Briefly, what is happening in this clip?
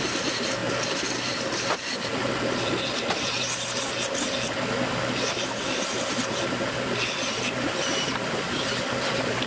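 Wood lathe spinning a wooden shift knob while a turning chisel cuts it.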